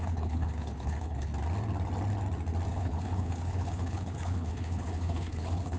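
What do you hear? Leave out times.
Nitrous-equipped Ford Thunderbird drag car's engine idling at the starting line before its run, a loud, steady, deep rumble.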